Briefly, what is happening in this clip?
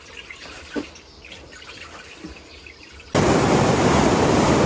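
Rushing river water pouring over rock ledges in rapids, a loud steady rush.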